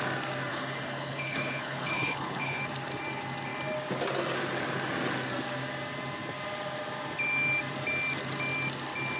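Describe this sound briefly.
Caterpillar 259D compact track loader's diesel engine running under load while it shuttles back and forth pushing dirt, its backup alarm beeping in short runs of about five beeps each time it reverses. A few sharp knocks stand out, two of them loudest.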